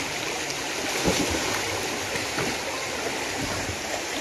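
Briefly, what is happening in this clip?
River water flowing steadily.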